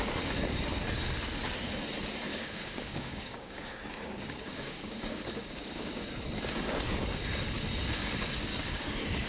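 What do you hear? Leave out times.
Trek Roscoe 9 hardtail mountain bike ridden down dirt and gravel singletrack: knobby tyres rolling over the rough trail, the bike rattling over bumps, with wind rumbling on the microphone.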